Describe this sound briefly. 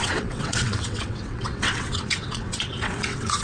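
A person chewing popcorn close to the microphone: many short, sharp crunches at an irregular pace as the popped kernels are bitten and chewed.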